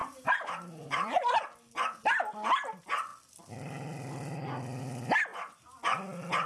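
Dogs barking sharply and repeatedly at a Hexbug robot toy, with a low steady growl lasting about a second and a half in the middle.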